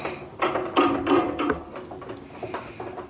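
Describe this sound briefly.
Screwdriver driving a fixing screw into the gas valve of a gas water heater, with clicks, knocks and small squeaks of the tool and hands working on its metal and plastic parts. The sounds come in two clusters.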